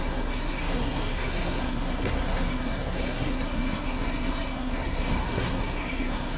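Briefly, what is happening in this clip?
Lorry's diesel engine running steadily at low revs during a reversing manoeuvre.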